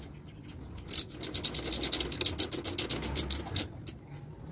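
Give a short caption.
Metal parts being worked by hand while an aftermarket slip-on muffler is fitted to a motorcycle's exhaust link pipe: scraping and runs of rapid sharp clicks.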